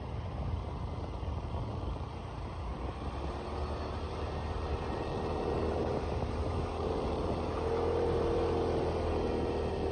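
Small motorbike engine running while riding along, heard from on the bike with wind and road rush. The engine note comes through more clearly around the middle.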